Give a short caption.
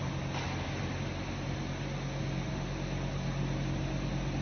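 Ventilation system running: a steady low mechanical hum with an even rush of air.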